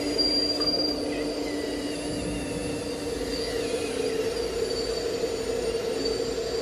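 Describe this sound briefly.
RC model Liebherr 954 excavator running, its electric motors giving a steady whine, with a higher whine that rises and falls in pitch now and then.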